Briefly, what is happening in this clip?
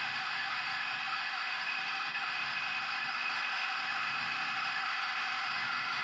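Hornby OO gauge Class 67 model locomotive running along the track. Its Zimo sound decoder plays a steady GM-EMD diesel engine sound through the model's small speaker, over the running noise of its wheels and motor.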